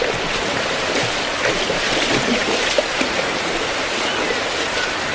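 Shallow, stony salmon river running steadily over rocks.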